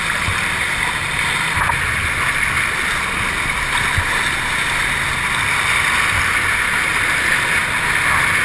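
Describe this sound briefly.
Water splashing and lapping around a kayak on open water.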